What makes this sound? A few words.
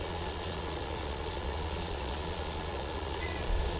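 digging hands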